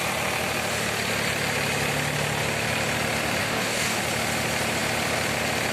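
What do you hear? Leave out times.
Powertrac tractor's diesel engine running steadily, driving a Swan Agro paddy thresher that is threshing rice, its drum adding a whirring rush over the engine.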